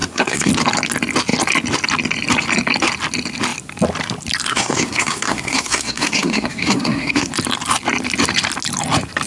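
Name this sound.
eating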